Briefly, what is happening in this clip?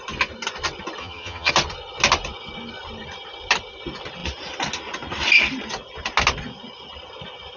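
Handling noise from a person moving about and working with something overhead in a small enclosed space: rustling and a scatter of sharp clicks and knocks.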